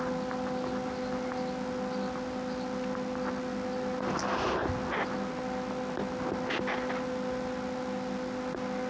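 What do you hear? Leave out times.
A steady low hum runs throughout.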